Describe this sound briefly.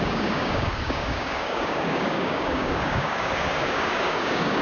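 Rushing whitewater of a flooded river rapid heard from a kayak in it, a steady loud rush with wind buffeting the microphone. The rush swells a little in the later part.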